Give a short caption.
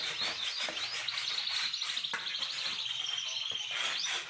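Many caged male canaries singing at once: a dense chorus of fast, high trills and chirps.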